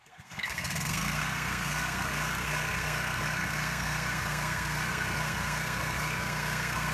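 Coleman Powermate 3500-watt open-frame generator with a Subaru engine starting up about half a second in, then running steadily and loudly with no load connected.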